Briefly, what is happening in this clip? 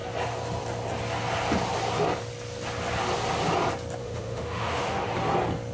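Trigger spray bottle pumped several times, each squirt a short hiss onto the carpet, over a steady low machine hum.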